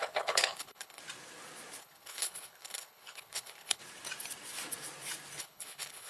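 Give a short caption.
Small metal clicks and scrapes of a piston ring being spread and worked around a two-stroke scooter piston by gloved hands.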